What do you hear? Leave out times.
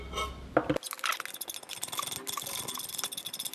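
Flat metal scraper scraping and clinking against the rusted steel housing of a magnetic chuck, digging out caked corrosion and bacterial growth from inside the seized mechanism. The sound is irregular scrapes and clinks.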